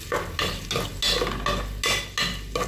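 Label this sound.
stirring spoon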